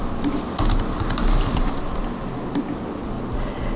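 Typing on a computer keyboard: a handful of separate, sparse keystrokes, the sharpest about a second in.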